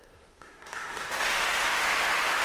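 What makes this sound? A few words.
audience applause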